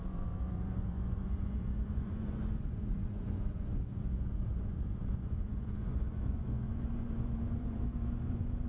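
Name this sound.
motorcycle engine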